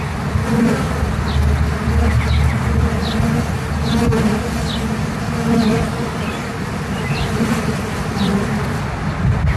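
Honey bees buzzing at a hive entrance, single bees droning past the microphone in swells that rise and fade every second or two. A brief sharp knock comes a little after four seconds in.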